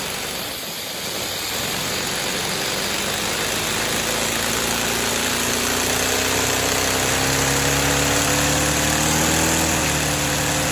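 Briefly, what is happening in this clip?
LEGO vacuum engine running at high speed: a steady rapid mechanical whir with a hiss of air.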